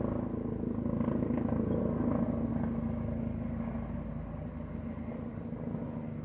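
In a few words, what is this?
vehicle engine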